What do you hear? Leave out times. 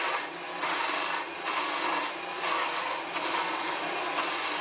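Gouge cutting a spinning maple handle on a small motor-driven mini lathe: a continuous scraping, shaving hiss of wood being cut, with brief breaks in the high hiss where the tool comes off the wood.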